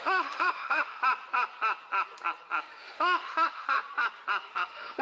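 A boy playing Ravana giving a long, rhythmic stage villain's laugh, "ha-ha-ha" at about four laughs a second, with a short break for breath partway through.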